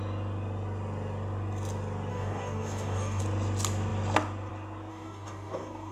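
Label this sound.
scissors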